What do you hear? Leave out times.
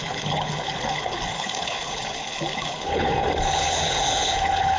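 Underwater sound from a camera on a scuba dive: a steady wash of water noise.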